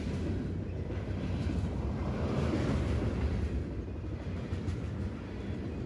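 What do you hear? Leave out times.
Cars of a long CSX mixed-freight (manifest) train rolling past: a steady loud rumble with repeated clicks from the wheels on the track.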